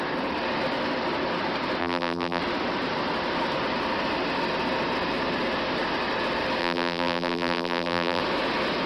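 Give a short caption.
Quinoa seed-cleaning machine running: a loud, steady mechanical noise with a faint even hum, as cleaned quinoa seed pours from its outlet.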